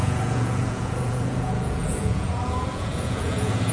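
Steady low background hum with a faint rumble, even throughout.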